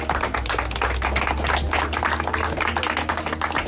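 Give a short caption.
A group of people applauding, many hands clapping quickly and steadily, over a steady low rumble.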